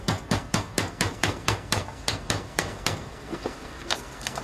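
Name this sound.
door knock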